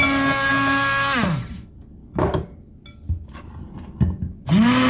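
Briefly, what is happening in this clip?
Hand-held immersion blender motor whirring as it beats eggs into butter in a glass bowl.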